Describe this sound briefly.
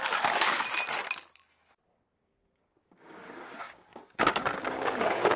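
A makeshift camera and ring-light stand and makeup toppling over and breaking.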